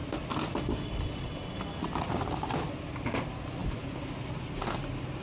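Packaged date boxes being handled in a cardboard carton: scattered light knocks and rustles of cardboard and plastic wrap, a cluster of them a little after one and a half seconds in, over a steady hum.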